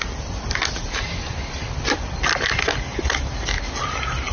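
Chewing a bite of cold bockwurst sausage: a few faint, sharp mouth clicks, most of them bunched around the middle, over a low steady rumble.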